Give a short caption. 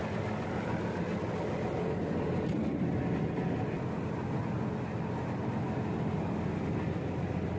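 Diesel engine of a Laverda M132 combine harvester running steadily at idle.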